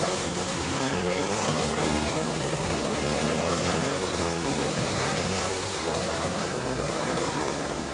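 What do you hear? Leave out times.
Several small racing motorcycles revving hard as they race through a bend, their engine notes rising and falling with throttle and gear changes.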